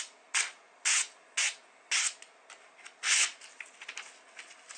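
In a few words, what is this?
knife cutting paper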